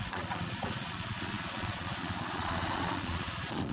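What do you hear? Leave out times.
Diesel engines of a crawler bulldozer and a dump truck running at work while the truck tips a load of soil, heard as a steady hissing rumble with scattered light clicks.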